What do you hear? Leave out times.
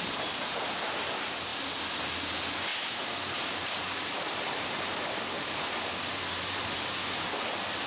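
Steady rushing noise like wind on the microphone during travel.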